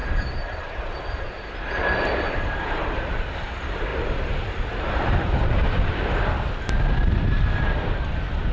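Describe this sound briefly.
Jet engines of the Boeing 747-400 Supertanker airtanker flying low: a deep rumble with a thin high whine that wavers in pitch.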